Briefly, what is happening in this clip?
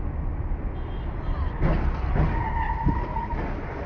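Car road-and-engine rumble.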